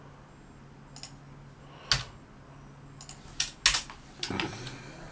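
Computer keyboard keys and mouse buttons clicking: several separate clicks, the loudest about one and a half and three and a half seconds in, over a faint steady low hum.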